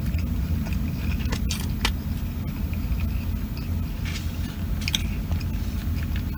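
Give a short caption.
Close-up chewing, with a plastic spoon scraping and clicking against plastic takeout containers a few times, over a steady low hum.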